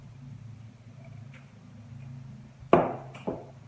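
A low steady hum, then two sharp knocks about half a second apart near the end, the first the louder: glass beer mugs being set down on a table after a drink.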